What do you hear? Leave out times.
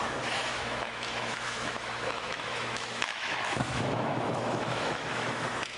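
Ice skate blades scraping and carving on the ice as a hockey goalie pushes and slides across the crease.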